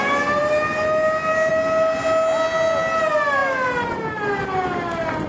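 Fire truck's mechanical siren held at a steady pitch, dipping briefly near the start, then winding down in a long falling glide over the last two and a half seconds. A fainter second tone rises and falls briefly about two and a half seconds in.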